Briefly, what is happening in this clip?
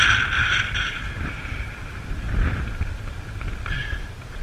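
Electric mountain bike rolling down a grassy, stony slope: tyres and frame rumble unevenly, with wind buffeting the microphone.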